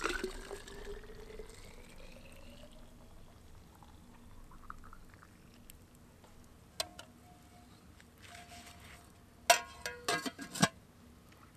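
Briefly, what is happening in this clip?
Liquid poured into a vessel.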